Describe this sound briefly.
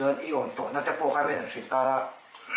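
A cricket chirping in a steady, high-pitched, rapidly pulsing trill under people talking.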